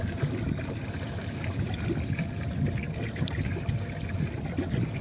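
Steady wind noise on the microphone over water lapping against a small fishing boat, with one light click about three and a half seconds in.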